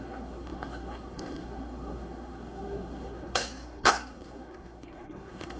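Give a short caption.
Metal serving spatula clinking against a stainless steel pan and a ceramic plate as food is scooped out.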